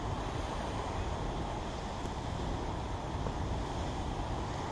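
Steady rush of turbulent white water pouring out of a dam spillway at high release, about 1000 cubic feet per second.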